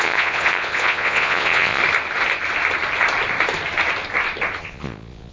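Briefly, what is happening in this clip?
Audience applauding.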